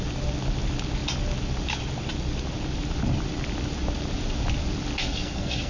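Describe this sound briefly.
Pot of water at a rolling boil with prawns cooking in it: a steady bubbling rumble with scattered sharp pops.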